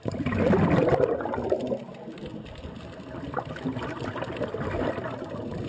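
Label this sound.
scuba bubbles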